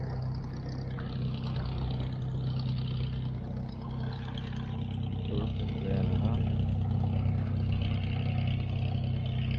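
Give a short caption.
Small fishing boat's engine running steadily at low speed, with water rushing and splashing along the hull.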